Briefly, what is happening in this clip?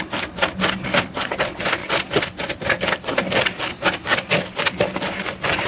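A fork mashing boiled, drained cauliflower in a plastic mixing bowl.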